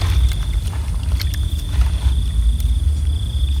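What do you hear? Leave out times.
Hands splashing and scooping in shallow muddy water around a woven bamboo basket trap.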